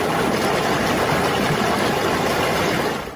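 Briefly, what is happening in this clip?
A shallow, rocky river rushing over stones in small riffles.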